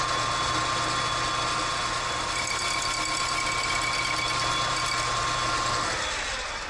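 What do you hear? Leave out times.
Metal lathe running with a steady whine while facing the weld-repaired primary clutch housing of a 1976 Harley-Davidson golf cart.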